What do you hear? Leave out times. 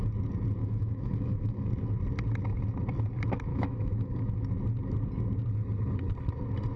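Steady low rumble of road vibration and wind picked up by a GoPro on a moving bicycle's handlebar mount, with scattered sharp knocks as the wheels roll over the joints of a slab-paved path.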